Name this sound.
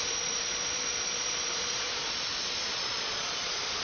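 mitre saw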